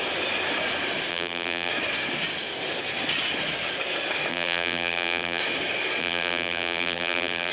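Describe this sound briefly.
Freight train passing close at speed.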